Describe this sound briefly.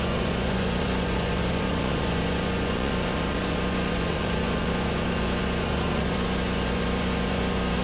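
Commercial zero-turn mower's air-cooled engine running steadily at low speed.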